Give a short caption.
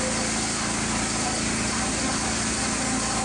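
Petrol-engined pressure washer running steadily, its small engine under the hiss of the high-pressure water jet blasting into mud and soil.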